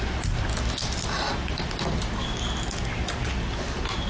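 Lychee shells being peeled by hand: scattered crackles, snaps and handling clicks, with a sharper click about half a second in and a few faint short high chirps.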